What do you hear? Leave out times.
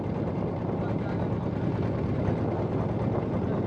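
Small river boat's engine running steadily with a low drone.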